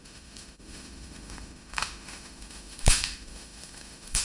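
Bubble wrap crinkling in the fingers, with a faint pop about two seconds in and then two loud, sharp pops about a second apart as bubbles burst.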